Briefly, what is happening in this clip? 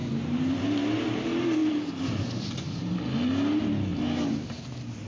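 Off-road vehicle's engine revving hard again and again while it claws through a muddy gully and up a slope, its pitch climbing and falling.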